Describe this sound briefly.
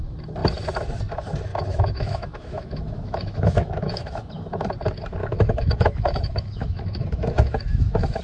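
Camera being handled and repositioned: irregular clicks, knocks and rubbing on the camera body over a continuous low rumble.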